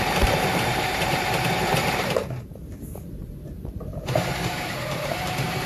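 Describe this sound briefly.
Elna 9000 computerized sewing machine running with a steady motor whine, in two spells.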